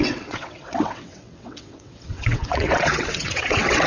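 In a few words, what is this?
canoe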